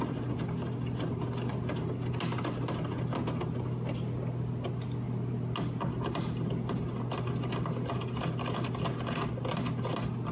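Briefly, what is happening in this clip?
Irregular small clicks and metallic taps of a license plate being bolted by hand with a screwdriver into M6 rivnuts on a car's rear panel. A steady low hum runs underneath.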